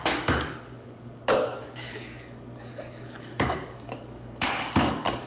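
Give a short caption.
A rapid series of sharp knocks on a granite countertop, hands striking the counter beside an upturned glass.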